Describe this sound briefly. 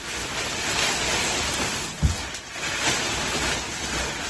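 Plastic wrapping being pulled off a new mattress.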